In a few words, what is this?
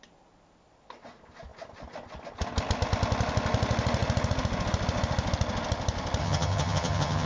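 tractor engine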